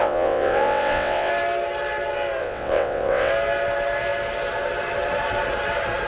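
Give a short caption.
Reading & Northern T-1 No. 2102's steam whistle blowing for the grade crossing: long blasts with a few short toots between, several notes sounding together as a chord.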